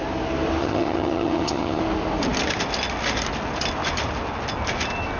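Level crossing barrier booms rising after a train: a steady mechanical hum as the boom lifts, then a run of sharp clicks and rattles from about two seconds in as it reaches the top. It cuts off abruptly near the end.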